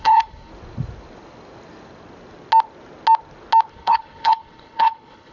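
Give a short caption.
Key beeps from a Retevis RT602 UHF CB walkie-talkie as its channel-up button is pressed.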